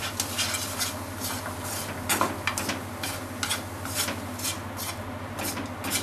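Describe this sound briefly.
Wiener sausage, onion and egg sizzling in a nonstick frying pan as they are stir-fried, with chopsticks clicking and scraping against the pan and a few louder knocks.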